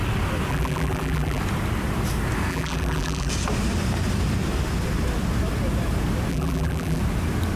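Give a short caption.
Twin 225 hp outboard motors on a Coast Guard response boat idling at low speed, a steady low rumble throughout.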